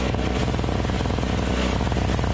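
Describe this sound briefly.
Craftsman single-stage snowblower's 5 HP Tecumseh engine running steadily, driving the auger through its freshly reseated belt, which no longer binds on the pulley.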